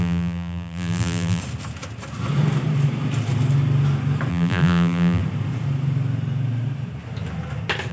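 Low rumble of a motor vehicle engine running, strongest for a few seconds in the middle. Faint scraping comes from a plastic brush and dustpan sweeping litter off a concrete floor, with a sharp clack about five seconds in and another near the end.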